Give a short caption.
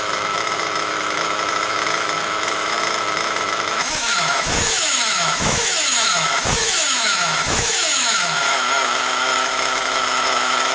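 Hobao Hyper 7 1/8-scale nitro buggy engine running with its wheels off the ground. It idles steadily between two bursts of quick throttle blips.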